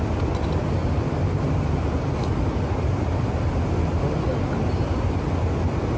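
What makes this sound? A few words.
sheep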